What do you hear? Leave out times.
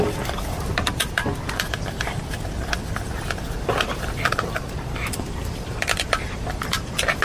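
Small screwdriver backing screws out of a plastic power strip's back cover.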